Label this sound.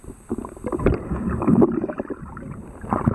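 underwater water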